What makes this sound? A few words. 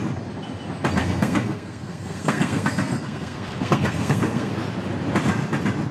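freight train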